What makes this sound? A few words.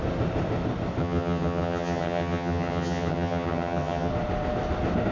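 electric train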